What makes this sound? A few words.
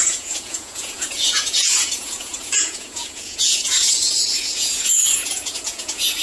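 egret chicks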